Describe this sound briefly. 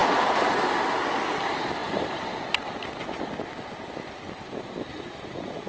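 John Deere 6150R tractor's six-cylinder diesel engine and its loaded tipping trailer driving past.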